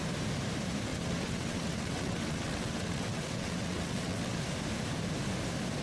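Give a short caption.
A flood-swollen river pouring over a low dam and churning in the white water below: a steady rushing of water with no let-up.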